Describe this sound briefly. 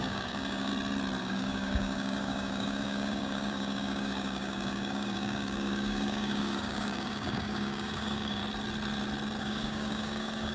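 Handling clicks and knocks on a small plastic ornament.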